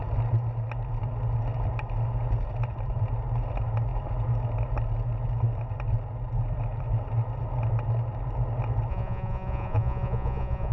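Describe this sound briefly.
Steady low rumble of wind and road vibration picked up by a handlebar-mounted GoPro as a bicycle rolls along a paved path, with scattered faint clicks and rattles from the mount.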